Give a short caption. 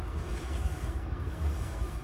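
Steady low rumble of the Saphir Odoriko express, a JR East E261 series train, heard from inside the premium green car.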